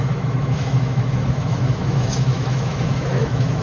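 Chicken frying in hot oil, with a steady sizzle over a constant low hum and a couple of faint clicks of metal tongs.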